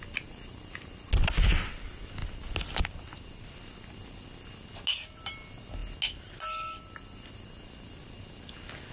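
Metal spoon clinking and tapping against a ceramic bowl, a few separate ringing clinks with a short scrape, plus a dull knock about one and a half seconds in.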